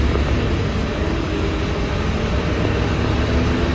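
Scania K230UB bus's rear-mounted five-cylinder diesel engine running steadily, a deep low drone heard from inside the passenger cabin.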